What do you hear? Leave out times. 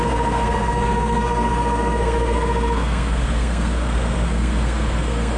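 Inside the cab of a 1993 Mitsubishi 1000 Series suspended monorail car standing at a station, with a steady low hum from the car.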